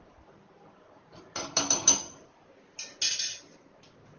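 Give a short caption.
Steel spoons clinking against a metal kadai of thick rava upma: short, ringing knocks in three groups.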